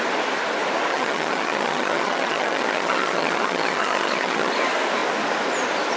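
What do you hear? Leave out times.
Shallow river running steadily over a stony bed and around stepping stones, a constant rushing. Faint bird calls come through now and then.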